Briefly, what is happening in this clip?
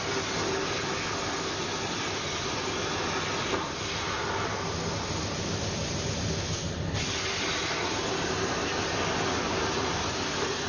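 Air plasma torch of a CNC plasma table, powered by a Hypertherm Powermax 85, cutting metal plate: a loud, steady hiss of the arc.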